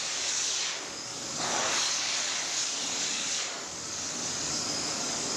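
Pet grooming force dryer blowing: a loud, steady rush of air that dips in level briefly twice.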